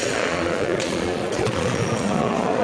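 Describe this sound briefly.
Basketball game sounds in a large echoing gym: a basketball bouncing on the hardwood court, short high sneaker squeaks and indistinct players' voices.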